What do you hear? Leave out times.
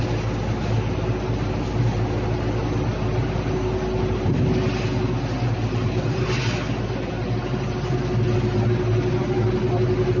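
HDPE blown-film extrusion line running: a steady machine hum with a held tone from its motors and drives.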